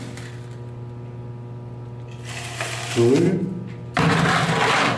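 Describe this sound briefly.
A plastic measuring cup scooping and pouring sand in several separate bouts of scraping against a plastic tub.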